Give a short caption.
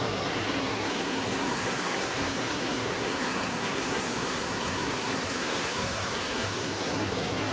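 Several quarter midget race cars running laps together, their small engines droning steadily. The sound swells and fades in turn as the pack comes around.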